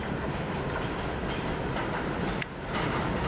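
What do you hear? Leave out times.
R46 subway train pulling into an elevated station: a steady rumble of wheels on the rails with sharp clacks over rail joints.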